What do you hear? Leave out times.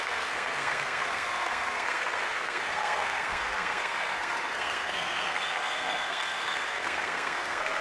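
Large concert-hall audience of about 3000 applauding steadily.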